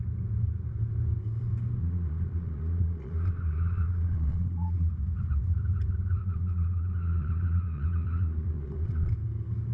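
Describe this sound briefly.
Volkswagen Golf TDI's four-cylinder turbodiesel engine rising and falling in pitch under hard driving, heard from inside the cabin over loud road rumble.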